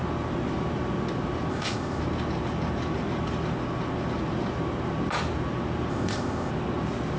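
Steady hum of a kitchen ventilation fan, with three sharp knocks at about one and a half, five and six seconds in, the middle one the loudest.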